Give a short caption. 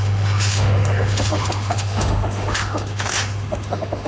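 Silkie chickens clucking: a scattering of short sharp calls.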